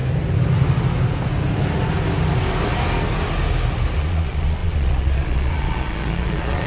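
Steady low rumble, with faint voices in the background.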